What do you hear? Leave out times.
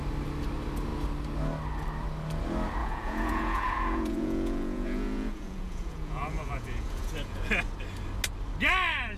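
Honda S2000's four-cylinder VTEC engine heard inside the cabin.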